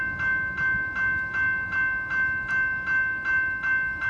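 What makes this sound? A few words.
crossing bell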